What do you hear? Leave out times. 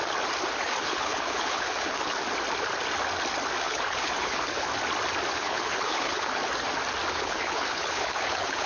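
Small rocky stream cascading over boulders, a steady rushing of water with no let-up.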